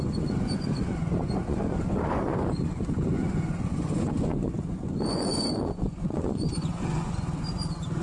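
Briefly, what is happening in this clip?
Engine of a moving vehicle running steadily, heard from on board with a constant low hum, while people talk over it.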